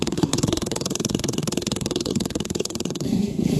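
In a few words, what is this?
small engine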